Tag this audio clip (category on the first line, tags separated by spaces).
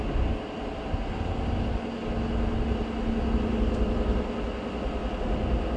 Soundscapes > Indoors
AMBIANCE NOISY RAILWAY SOUNDSCAPE TRAIN